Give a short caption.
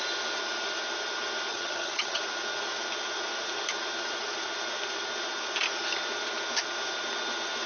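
Scattered light clicks, knocks and short rattles of a hand screwdriver and small hinge screws as the hinges are screwed onto a wooden pine cabinet.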